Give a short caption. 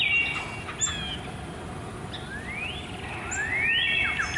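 A small songbird singing faintly: a few rising whistled notes.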